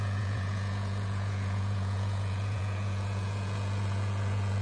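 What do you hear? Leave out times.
Massey Ferguson 7250's three-cylinder diesel engine running steadily under load while it pulls a 14-disc harrow.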